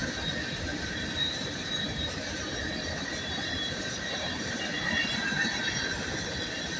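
Loaded coal cars of a freight train rolling past in a steady rumble, with faint high wheel squeal wavering over it.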